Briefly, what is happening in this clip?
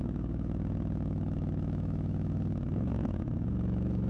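Triumph Scrambler 1200 XC's parallel-twin engine running under way, heard raw from the bike. Its note holds steady for stretches and shifts in pitch several times.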